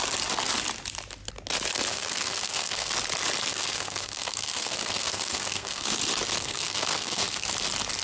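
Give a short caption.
A cardboard carton is torn open by hand.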